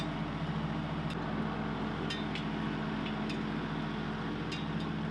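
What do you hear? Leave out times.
Compact tractor engine running steadily while it drags a rear box blade over dirt, with scattered light clicks.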